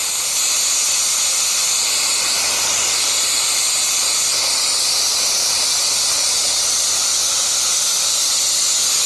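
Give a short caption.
Soda-blasting nozzle spraying food-grade baking soda at 70 psi against copper sheet: a loud, steady hiss of compressed air and media, stripping a colour-enhanced patina off the metal.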